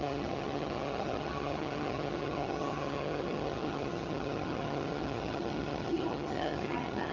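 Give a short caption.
Taichung MRT Green Line metro train running, heard from inside the car: a steady rumble of wheels and track with a motor whine that drifts up and down in pitch.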